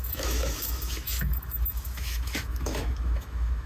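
Packaging being handled in a cardboard shipping box: scattered crinkles, rustles and small clicks as items are moved and a boxed eyeshadow palette is pulled out. A low steady hum runs underneath.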